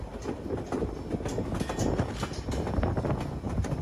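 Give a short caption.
White Pass & Yukon Route narrow-gauge train cars rolling along the track: a steady low rumble with the clicks and clacks of the wheels over the rails.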